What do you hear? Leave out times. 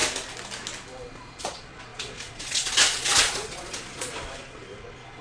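Foil trading-card packs being torn open and crinkled by hand.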